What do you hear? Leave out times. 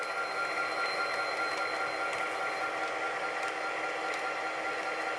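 HO-scale model diesel locomotive running slowly along the track, giving a steady mechanical hum with a high whine.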